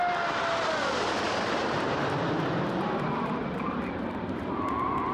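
Red Arrows' formation of nine BAE Hawk T1 jet trainers flying over, a loud steady jet roar that slowly fades as they pass.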